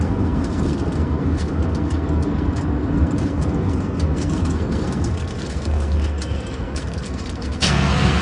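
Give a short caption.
Steady low rumble of a car's engine and road noise heard inside the cabin of a car being driven.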